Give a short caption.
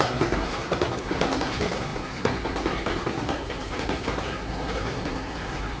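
Rapid footsteps and shoe scuffs on a wooden floor during a fast-feet boxing drill, a quick, uneven patter of small taps.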